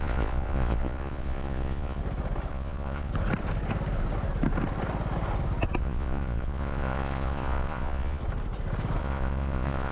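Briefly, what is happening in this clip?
Small motorbike engine running steadily while riding over a rough grassy track, with a few short knocks along the way.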